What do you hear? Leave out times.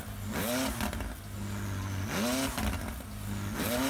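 McLaren 600LT's twin-turbocharged V8 engine being revved in repeated throttle blips, each rev rising and dropping back.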